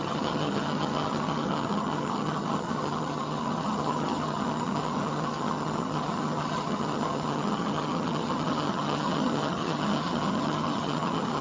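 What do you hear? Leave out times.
Oil stove burner burning with a steady rushing roar of flame, unchanging throughout, with a few faint clicks.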